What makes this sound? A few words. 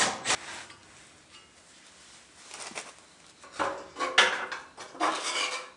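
hammer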